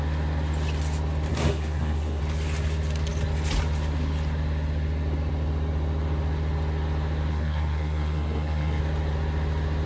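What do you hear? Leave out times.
Semi-truck diesel engine idling steadily, heard from inside the cab as a constant low hum.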